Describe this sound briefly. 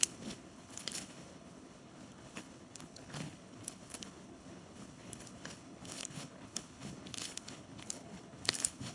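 Bubbly slime squished and worked close to the microphone: an irregular run of crackles, pops and sharp clicks as the air bubbles trapped in it burst.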